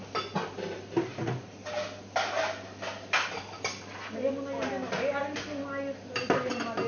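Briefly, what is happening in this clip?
Dishes, bowls and utensils clattering and clinking against each other and a stainless steel sink as they are washed by hand, in irregular knocks throughout.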